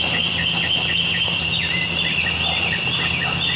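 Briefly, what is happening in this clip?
A steady chorus of crickets and other night insects, several high trills holding on together.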